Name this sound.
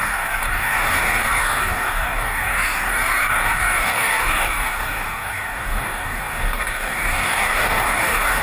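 road traffic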